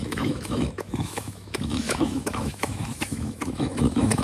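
English bulldogs breathing noisily and chewing roasted sweet potato taken from a hand, with wet mouth smacks. The sound comes in irregular bursts and is loudest about four seconds in.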